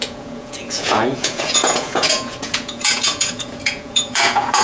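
Sharp metallic clinks and knocks, some ringing briefly, coming faster and louder after the first second, as a Watts thermal expansion tank and its brass threaded fitting are handled.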